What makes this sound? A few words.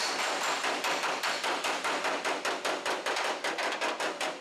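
hammer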